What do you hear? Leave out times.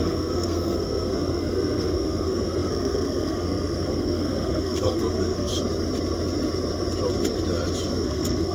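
Steady low hum with faint, distant voices behind it.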